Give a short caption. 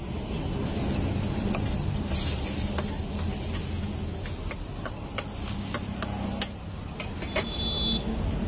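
Metal spatula clinking and scraping against a large pan of Maggi noodles as they are stirred.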